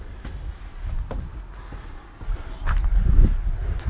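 Wind buffeting the microphone, a low rumble that swells for about a second near the end, with a few soft knocks from walking.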